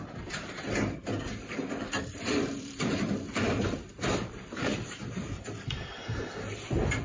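Sheet-metal front jacket panel of a Burnham Independence steam boiler being handled and worked loose by hand: a string of irregular metal knocks and clunks, the loudest a little before the middle.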